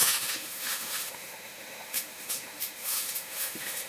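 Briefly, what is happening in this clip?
Food preparation sounds: liquid seasoning drizzled from a spoon onto cabbage in a stainless steel bowl, dry powder poured into a steel bowl, and scattered sharp clinks and knocks of utensils on steel.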